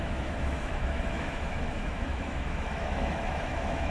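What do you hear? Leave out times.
Dutch intercity train running, heard from inside a carriage: a steady low rumble of the running gear under an even noise, with a faint steady hum and no distinct knocks or squeals.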